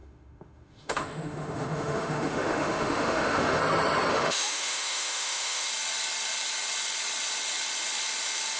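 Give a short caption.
Vertical milling machine running.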